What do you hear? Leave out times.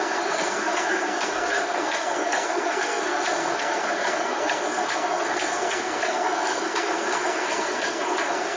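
19-year-old Vitamix blender running steadily with a fast rattle, grinding coconut flakes into creamy coconut butter.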